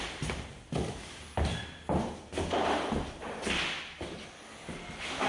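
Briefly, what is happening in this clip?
Footsteps on a bare, freshly sanded hardwood floor: a string of irregular thuds as someone walks through the rooms.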